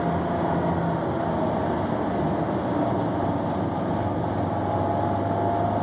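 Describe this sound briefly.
Cabin sound of a 1963 Chevrolet Corvair under way: the air-cooled, rear-mounted flat-six engine running together with road noise.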